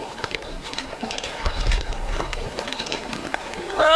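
Outdoor gathering of mourners: faint, indistinct voices and scattered small knocks and shuffles, with a low rumble on the microphone about halfway through.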